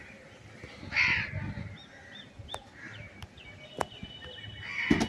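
A crow cawing twice, one harsh call about half a second in and another near the end, with a few faint short chirps of small birds in between.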